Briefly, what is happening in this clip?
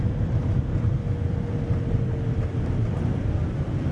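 Steady engine and road noise heard from inside a moving safari vehicle.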